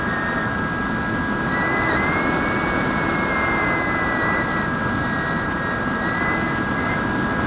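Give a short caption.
Electric motor and propeller of a Bixler foam RC plane in flight, whining steadily with its pitch wavering slightly up and down as the throttle changes, over a constant rush of wind on the onboard microphone.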